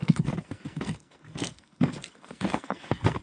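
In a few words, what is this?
footsteps in snow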